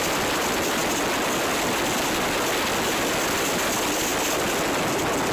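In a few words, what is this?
wind noise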